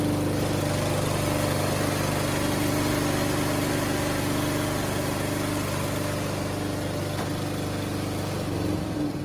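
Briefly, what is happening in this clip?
Briggs & Stratton PowerBuilt 12.5 hp single-cylinder flathead engine on a Murray lawn tractor, idling with an even firing beat.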